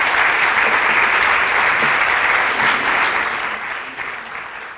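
Audience applauding. The applause fades away over the last second or so.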